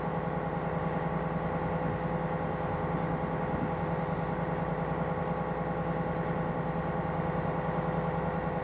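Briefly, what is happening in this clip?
Ship's diesel engine running at a steady speed: an even drone with a few constant hum tones that does not rise or fall.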